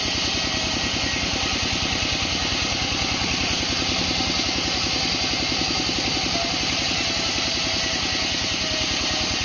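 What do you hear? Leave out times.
Engine-driven vertical band sawmill running steadily as a waru plank is pushed through the blade, a continuous mechanical drone.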